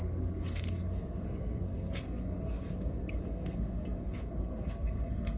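Steady low rumble of the car running, heard from inside the cabin, with faint scattered chewing and mouth sounds as a sandwich is bitten into and eaten.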